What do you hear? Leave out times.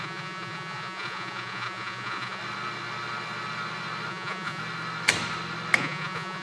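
Colchester 13x40 geared-head lathe running under power, its headstock gearing giving a steady hum and whine. A few sharp clicks come as the carriage feed controls are worked.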